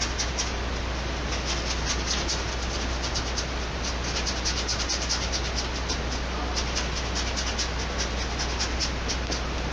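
Paintbrush scratching and dabbing acrylic paint onto canvas in many short strokes, with the brush also working paint on the palette, over a faint steady low hum.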